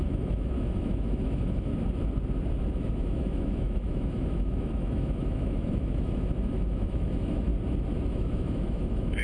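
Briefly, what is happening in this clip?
Steady road and engine noise heard inside a car cruising at highway speed. It is loud and low.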